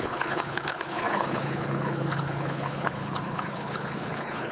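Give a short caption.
Kubota B2601 compact tractor's three-cylinder diesel engine running steadily at idle.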